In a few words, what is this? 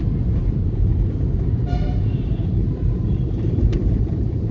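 vehicle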